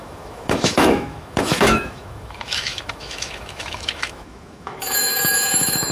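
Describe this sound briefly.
Gunfire in a street battle.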